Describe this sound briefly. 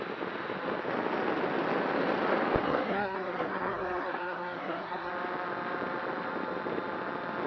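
DJI F550 hexacopter's six brushless motors and propellers buzzing in flight, heard through the camera mounted on the craft.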